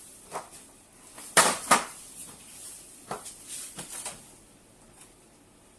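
A few sharp knocks and clanks of a metal cake pan going into a countertop oven and the oven door being handled, the two loudest close together about one and a half seconds in.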